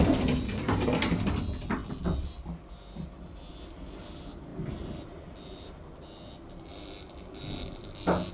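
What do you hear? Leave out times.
Al Red hydraulic elevator starting a trip after a floor button is pressed.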